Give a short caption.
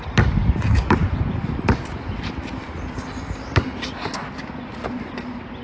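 Basketball bouncing on a court during one-on-one play.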